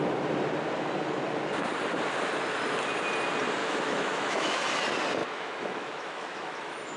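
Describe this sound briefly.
Manhattan street traffic heard from the top deck of a moving tour bus.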